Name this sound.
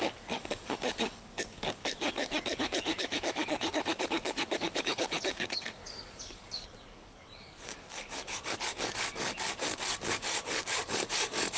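hand saw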